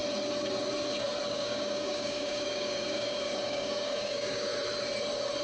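Vacuum cleaner running steadily with a constant whine, sucking hornets off their nest.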